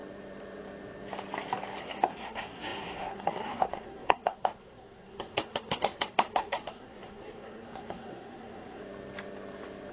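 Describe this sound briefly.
Metal spoon stirring watery gesso in a plastic tub, knocking and scraping against its sides.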